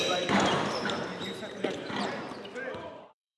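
Basketball practice in a large, echoing arena: background voices and a few basketball bounces on the hardwood. The sound fades out and cuts to silence near the end.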